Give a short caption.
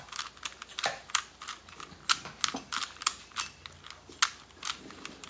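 A Rubik's cube's plastic layers clicking as it is twisted quickly, move after move, in a fast irregular run of clicks as a memorized solving sequence is worked through.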